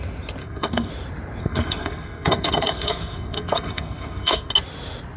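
Scattered light clicks and clinks as a die-cast miniature Snap-on roll cab is handled, with one sharper click about four and a half seconds in.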